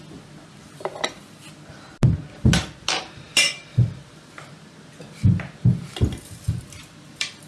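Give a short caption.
A metal slotted spoon knocks and scrapes against a stainless-steel pan while a chopped meat filling is stirred, giving an irregular run of sharp clinks and knocks.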